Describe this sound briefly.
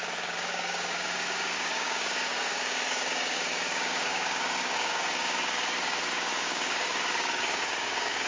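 2009 Kawasaki Ninja 250R's 249 cc parallel-twin engine idling steadily.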